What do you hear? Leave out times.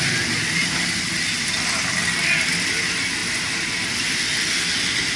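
Motorcycles riding past one after another at low speed, their engines running and revving as each passes close.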